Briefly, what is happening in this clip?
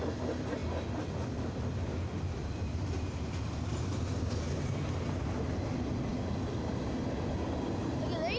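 Boxcars and covered hoppers of a Norfolk Southern freight train rolling past close by. Their steel wheels make a loud, steady rumble on the rails that does not let up.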